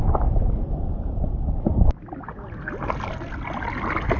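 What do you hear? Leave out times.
An action camera held underwater.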